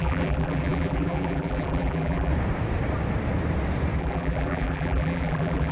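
Steady low rumble of city vehicles and street noise, strongest in the deep bass and a little weaker toward the end.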